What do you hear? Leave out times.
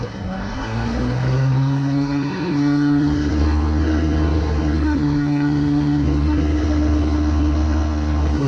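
Motorcycle engine idling with an even pulsing.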